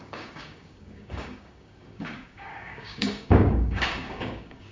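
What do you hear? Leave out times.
Wooden Jenga-style blocks clicking and knocking as a block is pushed and worked out of the tower by hand.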